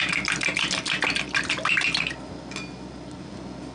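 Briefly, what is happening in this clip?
A wooden craft stick stirring a watery, thickening slime mixture in a stainless steel bowl: rapid wet clicking, squelching and scraping against the metal, in three long spells with the first the loudest. Two sharp knocks come before the stirring starts.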